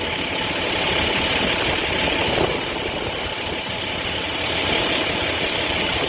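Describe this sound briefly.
Fire truck engines idling steadily.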